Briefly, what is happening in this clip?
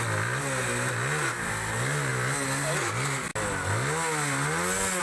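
TVS Apache RTR motorcycle's single-cylinder engine being revved over and over in short throttle blips.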